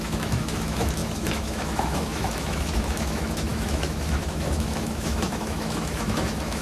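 Dense hiss of spraying and splashing seawater at the stern of a pole-and-line tuna boat, over the boat's engine running with a steady low hum, with many scattered sharp splashes and slaps as skipjack tuna are hauled aboard.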